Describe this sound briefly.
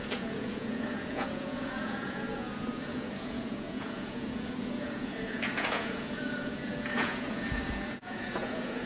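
A hand laminating roller worked over resin-wet fibreglass mat on a pipe, giving faint scattered clicks and scrapes over a steady low workshop hum.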